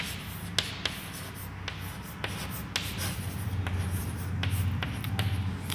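Chalk writing on a chalkboard: a quick run of short taps and scratches as a word is written, over a low steady hum.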